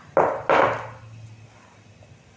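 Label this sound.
cake pan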